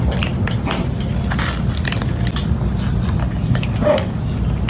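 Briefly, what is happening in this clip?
Cats chewing hard food, a scatter of crisp cracks and crunches over a steady low rumble.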